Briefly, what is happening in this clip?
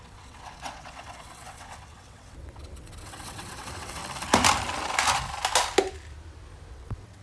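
Plastic parts of a toy garbage truck clicking and clattering as they are handled.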